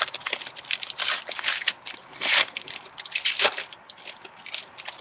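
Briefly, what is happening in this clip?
Foil wrapper of a 2011 Certified football card pack being torn open and crinkled by hand, a dense crackling with many small snaps and a few louder swells.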